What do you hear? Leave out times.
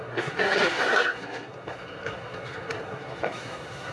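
Large sheet-metal muffler shell clanking and rattling as it is handled on a metal workbench.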